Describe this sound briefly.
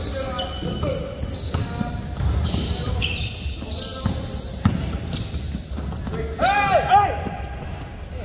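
Basketball game on a hardwood gym court: the ball bouncing, many short high sneaker squeaks, and players' voices calling out, echoing in the large hall.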